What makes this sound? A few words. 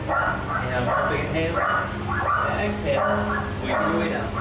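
dog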